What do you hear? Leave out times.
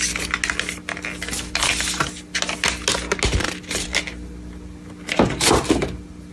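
Paper and cardboard packaging of an Apple Magic Keyboard box being handled: a paper booklet and a cardboard protective sheet rustling and scraping, with soft taps and thuds.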